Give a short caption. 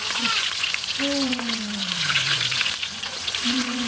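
Two whole fish frying in hot oil in a steel wok, a steady sizzle.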